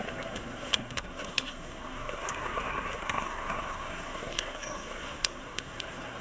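Safari vehicle's engine running steadily, with a few sharp clicks scattered through.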